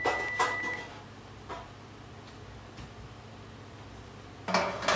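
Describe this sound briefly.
Spoon scraping and tapping as cupcake batter is portioned into a muffin tin.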